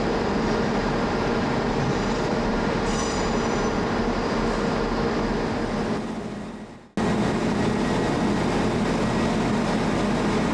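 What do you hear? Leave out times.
Electric trains moving through platforms under a station roof.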